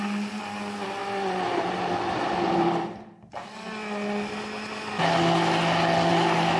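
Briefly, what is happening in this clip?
Immersion blender motor puréeing apricot pieces in a plastic jug, run in three bursts.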